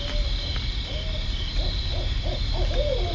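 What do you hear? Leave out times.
Owls calling.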